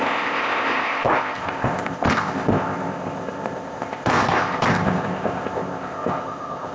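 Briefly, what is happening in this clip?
Aerial firework shells bursting in a display.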